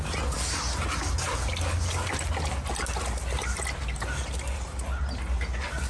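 American bully dogs moving about close by on dirt, sniffing and breathing, with scattered short scuffs and clicks. A steady low rumble runs underneath, and one sharp thump stands out near the end.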